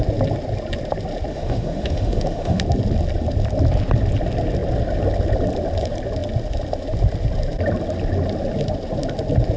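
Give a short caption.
Underwater ambience recorded through a camera's housing: a steady, muffled low rushing.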